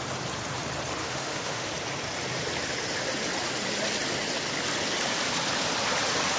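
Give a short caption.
Muddy water rushing and splashing down a narrow concrete irrigation channel.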